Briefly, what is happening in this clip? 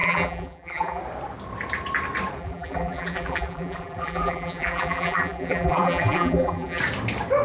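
Water splashing and dribbling in a stainless-steel kitchen sink as hands and a strainer are rinsed.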